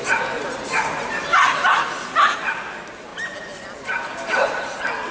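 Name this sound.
dog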